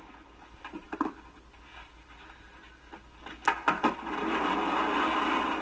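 Heavy wooden revolving bookcase being shoved: a few knocks, then a cluster of sharp thuds about three and a half seconds in, followed by a steady grinding as the bookcase turns on its pivot.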